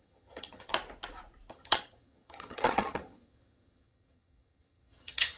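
Clicks and clatter of flat-pack shelf parts being handled and knocked together: a handful of separate sharp knocks, the loudest about two and a half seconds in.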